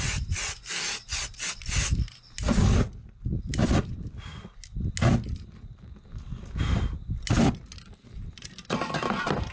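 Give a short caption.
Spray-paint art work.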